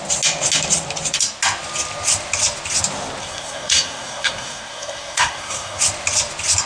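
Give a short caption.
Metallic clicks, clacks and rattles of a 1930s Remington-built Remie Scout portable typewriter being taken apart by hand: keys and typebars jostled, screws worked with a screwdriver, parts handled.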